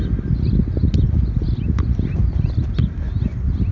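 Four sharp thuds about a second apart: a soccer ball being kicked between players on grass. Under them, a low rumble of wind on the microphone.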